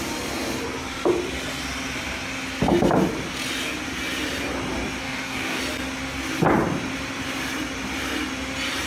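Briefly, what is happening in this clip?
Rough-sawn wooden boards knocking against each other as they are lifted and set down on a lumber pile, about five separate clacks.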